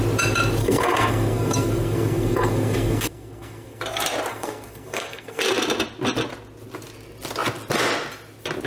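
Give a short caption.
Apple being peeled with a knife close up.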